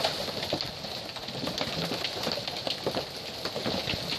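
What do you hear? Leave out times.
Hailstones about the size of quarters pelting the pavement, lawn and nearby surfaces: a dense, steady clatter of countless small ticks and knocks.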